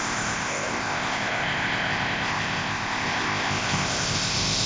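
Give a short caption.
Helicopter turbine engines running on the ground.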